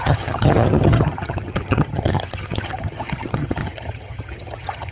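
Splashing in shallow muddy water as a fish is handled and held at the surface. There is a burst of splashes in the first two seconds, then lighter scattered splashing.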